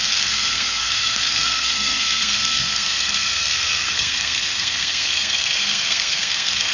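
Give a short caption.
Chopped meat sizzling in a nonstick frying pan on a portable gas stove.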